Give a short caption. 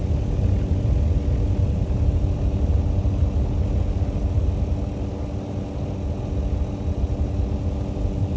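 Helicopter in flight, heard from inside the cabin: the engine and rotor make a loud, steady drone with a stack of even tones over a deep rumble, easing slightly a couple of times.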